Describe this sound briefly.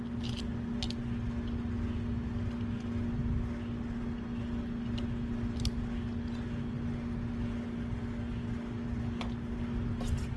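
Steady machine hum.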